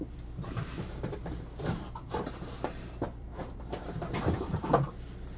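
Scattered knocks, taps and rustles of someone moving about and handling things off camera, busiest and loudest in the second half with one sharp knock near the end, over a steady low hum.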